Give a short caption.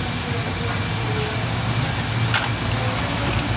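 Steady background machine noise: a constant low hum under an even hiss, with a couple of faint ticks.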